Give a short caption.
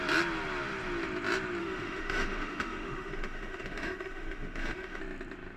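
Yamaha Banshee ATV's twin-cylinder two-stroke engine running hard at steady high revs, dipping briefly in pitch several times as the throttle is eased.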